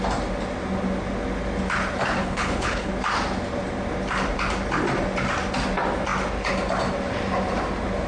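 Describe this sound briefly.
School interior atmosphere: irregular knocks, taps and clicks over a steady low hum, with no voices standing out.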